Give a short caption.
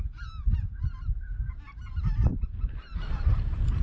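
Geese honking: many rapid, overlapping honks, with a low rumble throughout.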